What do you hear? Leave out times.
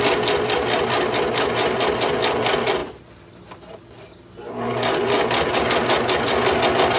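Simplicity sewing machine stitching a seam along the edge of a fabric hat brim, with a fast, even stitch rhythm.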